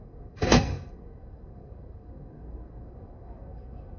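Pneumatic cylinder snapping a plastic blast gate open at full speed: one sharp clack with a short rush of air under a second in, with no flow control valve to slow the stroke.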